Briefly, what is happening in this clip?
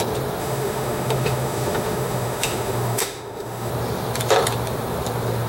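Light metallic clicks and taps as the removed aluminium cylinder head of a model hit-and-miss engine and its brass valve parts are turned over in the hands.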